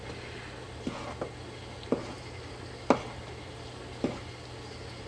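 A spoon stirring thick barbecue sauce in a large pan, with about five short knocks of the spoon against the pan at irregular intervals, over a steady low hum.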